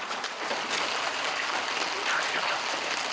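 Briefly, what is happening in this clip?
Steady rain falling.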